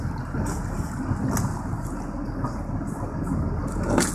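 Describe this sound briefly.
Thin sea ice cracking and crushing against a scallop boat's hull as the boat breaks through it. It is a continuous crackle of small cracks.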